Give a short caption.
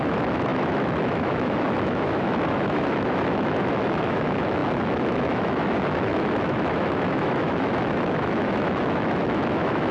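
Zenith STOL light aircraft in low flight: a steady, loud rush of wind and engine-propeller noise, buffeting a camera mounted under the wing. The level holds even throughout.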